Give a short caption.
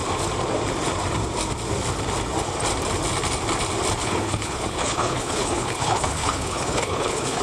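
R62A New York City subway train in motion, heard from inside the front car: a steady rumble and clatter of wheels on rail.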